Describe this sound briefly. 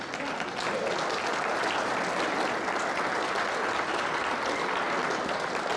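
Audience applauding.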